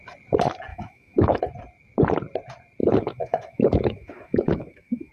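Close-miked gulping as a man drinks from a glass mug: a steady run of swallows, a little more than one a second.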